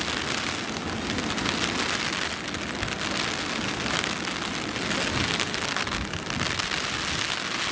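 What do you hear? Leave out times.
Steady, continuous rain falling and splashing on surfaces.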